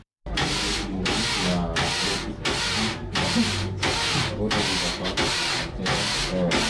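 Hand-operated flat knitting machine worked steadily: the carriage is swept back and forth across the metal needle bed, one rasping stroke of about half a second roughly every two-thirds of a second, after a brief moment of silence at the start. Faint voices underneath.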